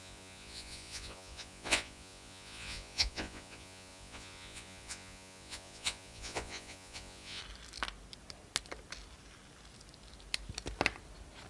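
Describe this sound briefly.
Utility knife blade cutting and scraping slices off bars of soap: irregular crisp scrapes and crunches with quiet gaps between the strokes.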